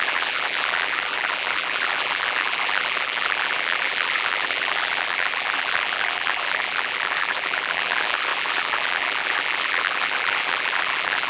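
Large theatre audience applauding, steady and unbroken.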